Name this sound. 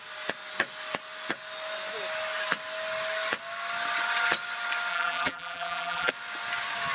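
hammer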